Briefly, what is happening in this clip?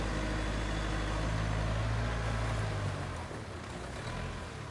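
JCB 3CX backhoe loader's diesel engine working under load.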